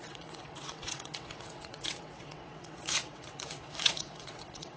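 Foil Pokémon trading-card booster pack wrapper crinkling and being torn open by hand, in irregular short crackly bursts, the loudest about three and four seconds in.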